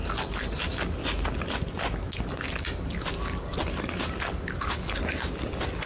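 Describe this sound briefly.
Close-miked chewing of a mouthful of Vietnamese spring roll, with many small mouth clicks and crunches.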